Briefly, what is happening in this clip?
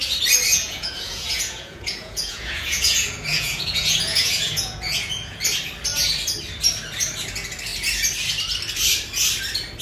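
A flock of yellow-sided conures, a colour mutation of the green-cheeked conure, squawking and chattering: many short, high-pitched calls overlapping almost without a break.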